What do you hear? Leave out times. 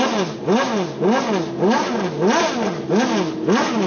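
BMW V12 LMR's naturally aspirated V12 race engine held at a steady raised idle.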